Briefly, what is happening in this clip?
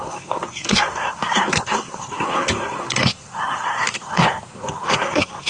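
Hoof knife paring horn from a horse's hoof.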